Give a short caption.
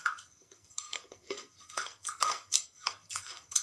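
Close-up mouth sounds of a person biting and chewing a hard, crumbly lump, a rapid run of short crisp crunches.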